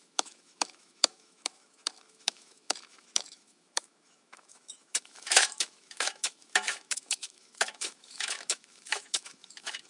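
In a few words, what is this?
pick mattock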